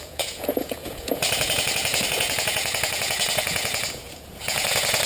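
Airsoft electric gun firing on full auto: a fast, even rattle of shots lasting over two seconds. After a short break, a second burst starts near the end. A few single clicks come before the first burst.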